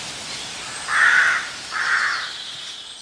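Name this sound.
animal call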